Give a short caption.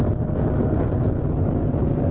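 Moto Guzzi V100 Mandello's transverse V-twin running at highway speed under heavy wind rush on the microphone.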